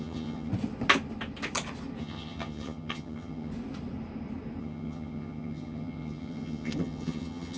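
A small plastic toy lid clattering on a hard floor several times after being thrown, the loudest knock about a second in, with a few more light knocks near the end. A steady low hum sits underneath.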